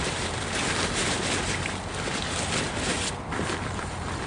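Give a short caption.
Rustling and crinkling of a nylon backpack rain cover being pulled over a pack and drawn around it, with a steady low wind rumble on the microphone.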